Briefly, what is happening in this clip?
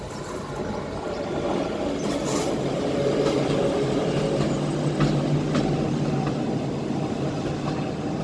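Train passing by.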